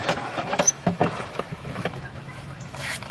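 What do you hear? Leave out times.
Golf cart running and slowing to a stop.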